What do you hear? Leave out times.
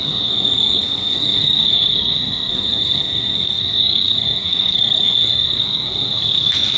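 A steady, high-pitched chorus of crickets trilling without a break. A faint low hum comes and goes underneath, and there are a few faint clicks.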